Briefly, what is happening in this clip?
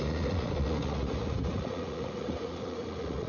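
A tractor's diesel engine runs steadily under load as it pulls a rotary tiller through flooded paddy mud, with a hum that wavers slightly in pitch.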